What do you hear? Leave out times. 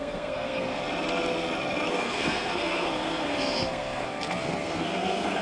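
Electric motor and gears of a scale RC crawler truck whining as it crawls, the pitch rising and falling with the throttle.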